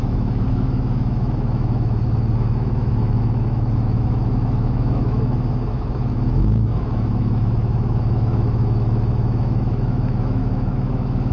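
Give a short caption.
Dodge Ram dually pickup's engine held at steady high revs in a burnout, the rear tyres spinning on the concrete.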